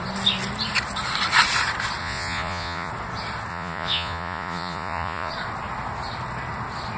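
Steady low room noise with a few faint clicks and rustles from a plastic model truck cab being handled and turned.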